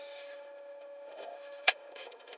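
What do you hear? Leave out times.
A maple chess pawn spinning on a wood lathe, cut with a carbide turning tool in repeated passes: a scraping hiss of shavings that comes and goes.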